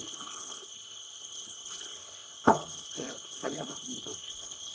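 Steady chorus of forest insects, several constant high-pitched tones held throughout. A single sharp knock sounds about two and a half seconds in.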